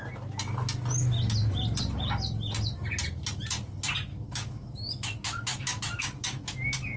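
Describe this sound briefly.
White-rumped shamas (murai batu) flapping their wings in an aviary, with many short chirps, squawks and sharp clicks scattered throughout, over a steady low hum.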